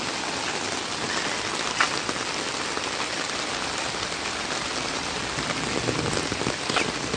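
Steady rain falling, with a few sharp drip ticks. A low rumble builds near the end.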